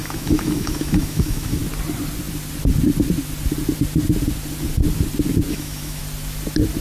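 Handling noise from a live microphone and its cable: irregular low thumps and knocks over a steady low hum.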